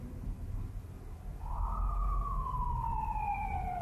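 A siren's wail: one long tone that glides slowly down in pitch, starting about two seconds in, over a low rumble.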